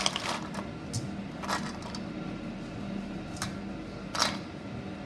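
Ice cubes clinking against each other and a stainless steel bowl as a gloved hand stirs cut mustard green stems in ice water: a few separate clinks spread out, over a faint steady low hum.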